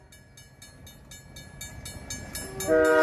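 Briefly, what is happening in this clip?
Diesel locomotive air horn sounding for a level crossing as a freight train approaches: a long blast, a pause.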